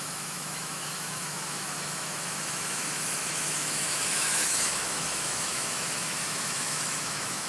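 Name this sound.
ambient noise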